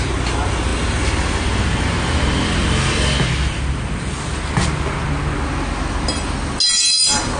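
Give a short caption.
Steel tyre irons knocking and clinking against a tractor wheel's steel rim and the floor while the tyre bead is worked: scattered sharp metallic knocks.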